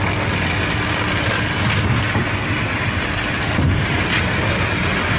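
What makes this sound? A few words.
train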